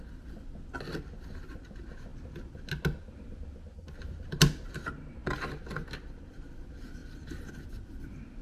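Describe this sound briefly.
Hand work on an Instant Pot pressure sensor.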